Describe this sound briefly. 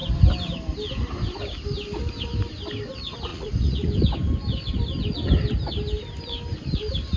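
Domestic chickens clucking, with a busy run of high, short peeps throughout and a low rumbling noise underneath.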